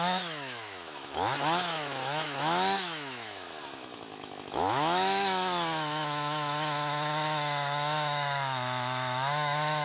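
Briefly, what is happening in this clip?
Husqvarna 450e Rancher 50cc two-stroke chainsaw cutting through a log under light pressure. It is blipped a few times.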